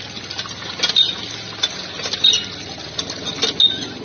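Sharp metallic clinks ringing off a large aluminium cooking pot, about one every second and a quarter, as the pot of cut fish pieces is handled at its rim. Under them, a steady hiss of water pouring from a pipe into a pot.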